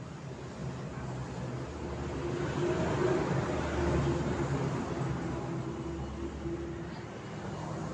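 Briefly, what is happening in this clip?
Road traffic: cars passing one after another on a wide city street over a steady hum of traffic.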